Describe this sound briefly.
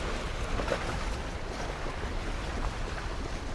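Waves washing in steadily, with wind buffeting the microphone in a constant low rumble.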